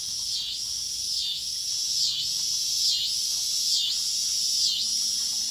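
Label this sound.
cicada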